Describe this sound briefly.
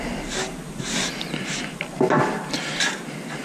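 Gloved hands handling a sealant tube and a thin aluminium cover on a workbench: light rustling and small clicks.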